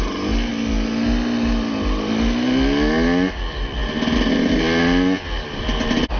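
KTM dirt bike engine accelerating, the revs climbing for about three seconds, dropping sharply as it shifts gear, climbing again, then falling off as the throttle closes a little past halfway.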